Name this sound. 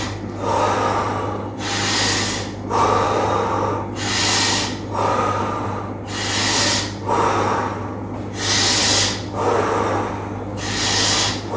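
breathing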